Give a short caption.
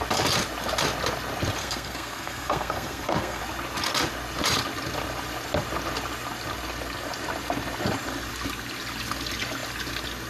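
Tap water running into a stainless-steel kitchen sink as hands wash under it, with scattered sharp knocks and clinks.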